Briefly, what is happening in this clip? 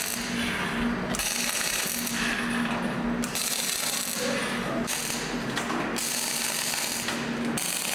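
Wire-feed (MIG) arc welding on steel plate.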